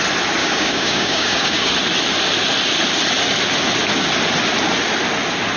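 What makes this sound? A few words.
sea waves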